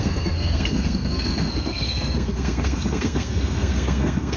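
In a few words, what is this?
passenger train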